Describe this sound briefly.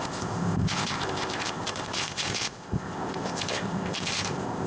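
Irregular clicks and crackles of hands handling a camcorder as it is zoomed and refocused, over a faint steady low hum.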